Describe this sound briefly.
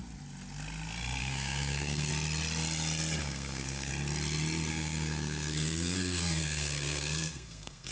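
Off-road cage buggy's engine running hard and changing revs as it drives.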